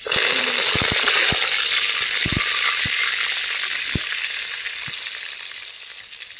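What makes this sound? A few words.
frying oil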